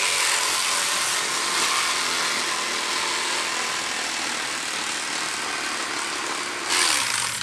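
Corded electric fillet knife running steadily as its blades saw along a walleye to take off a fillet. Its buzz grows briefly louder near the end, then cuts off.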